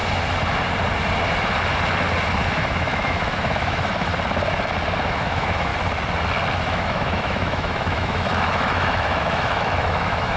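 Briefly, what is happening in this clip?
Eurocopter Cougar military helicopter hovering low and lifting away: its main rotor and twin turbine engines running steadily, loud and close.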